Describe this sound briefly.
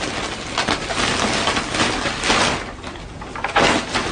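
Plastic bags crinkling and rustling as they are handled and pulled open, with many small crackles and a few louder rustles.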